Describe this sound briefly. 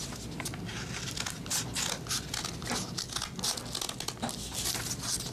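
Scissors cutting paper hexagons from a sheet of notebook paper: irregular sharp snips and clicks with paper rustling as the sheet is handled.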